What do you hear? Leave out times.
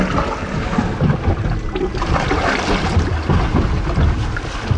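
Wind buffeting the microphone over a choppy sea, with waves washing and slapping irregularly against a small boat's hull.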